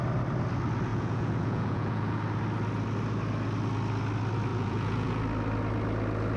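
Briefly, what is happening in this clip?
Ford 8240 tractor's diesel engine running at a steady idle.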